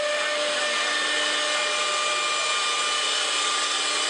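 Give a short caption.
Four-spindle CNC router cutting grooves in a wood panel: a steady spindle whine made of several held tones over a loud hiss of cutting.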